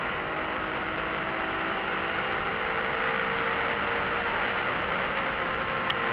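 BMW E46 M3's straight-six engine and tyre and road noise, heard from inside the cabin through a dashcam microphone while driving at speed. The sound is a steady, even rush, and the engine note drifts slightly up and down.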